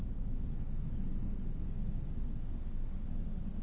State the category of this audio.
Soundscapes > Nature